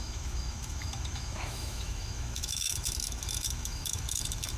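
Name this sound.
angle grinder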